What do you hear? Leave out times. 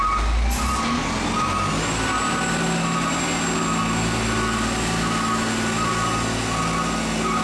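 Mercedes-Benz diesel engine of a Freightliner M2 roll-off truck pulling away with a deep growl, its pitch rising and falling several times as it works up through the gears.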